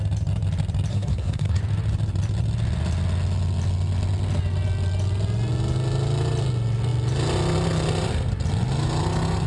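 Off-road mud trucks' engines running with a steady low drone, then revving up with rising pitch over the last few seconds.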